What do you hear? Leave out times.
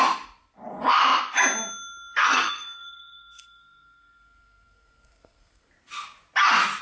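Shih Tzu puppy barking in short yaps over and over, some with a growl.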